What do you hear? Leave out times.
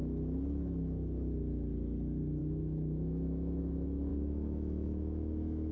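Polaris RZR side-by-side's engine running as it drives slowly along a rough trail. Its pitch rises and falls gently with the throttle over a steady low rumble, heard from inside the open cab.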